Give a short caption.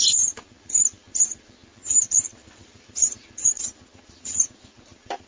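House sparrow nestlings begging.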